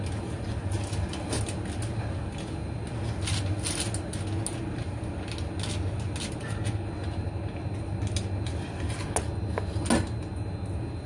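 Kitchen knife pressing down through soft potato-cheese dough onto a plastic-covered cutting board, making a run of light clicks and taps as the sheet is cut into sticks. Two sharper knocks come about nine and a half seconds in, over a steady low hum.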